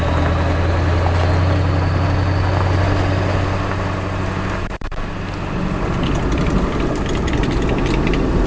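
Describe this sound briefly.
Pickup truck engine running steadily under way while towing a tile cart, a low hum with road noise.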